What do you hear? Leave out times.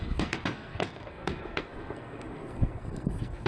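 Aerial fireworks display heard from afar.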